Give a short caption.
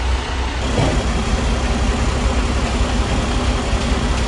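A fire engine's diesel engine running steadily with a low rumble.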